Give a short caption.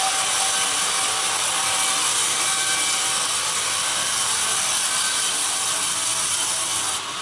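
Band sawmill blade cutting lengthwise through a pine plank, a steady, loud rasping hiss.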